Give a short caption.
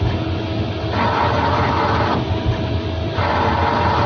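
CNC lathe grooving a metal shaft supported by a tailstock live centre.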